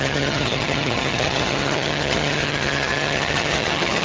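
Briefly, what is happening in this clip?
Motorcycle engine running on the road with wind noise, heard from an onboard camera.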